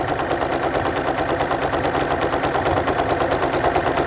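New Home domestic sewing machine running fast during free-motion stitching, couching yarn down with monofilament thread. The needle goes up and down in a steady, rapid, even rhythm throughout.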